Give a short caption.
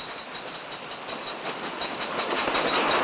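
A train approaching.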